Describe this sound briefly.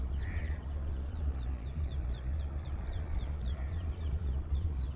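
Birds calling.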